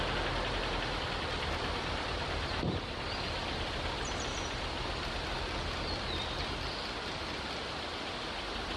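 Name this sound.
songbird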